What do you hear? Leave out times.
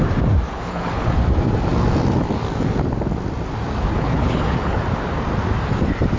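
Road traffic: cars and other motor vehicles going by in a continuous noise that swells and eases as they pass, heard from a bicycle riding along the road.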